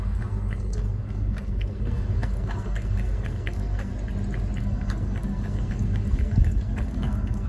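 A calico cat's mouth working at the water and plants in a tub: small, irregular wet clicks, several a second, over a steady low rumble, with one louder knock about six and a half seconds in.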